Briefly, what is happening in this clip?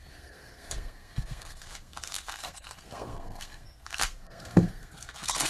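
A foil trading-card pack torn open and its plastic wrapper crinkled in gloved hands.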